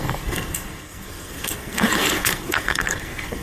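A few light clicks and knocks of rocks being handled, stone against stone, starting about one and a half seconds in after a quiet start.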